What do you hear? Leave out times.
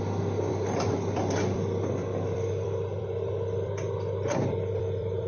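Hitachi hydraulic excavator's diesel engine running with a steady hum while working, with several sharp cracks of branches and wood breaking as the bucket tears through brush and small trees.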